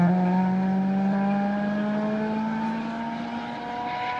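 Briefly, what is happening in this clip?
Toyota Corolla hatchback launching hard from a hill-climb start with a rough burst of wheelspin, its engine revving higher and higher in first gear.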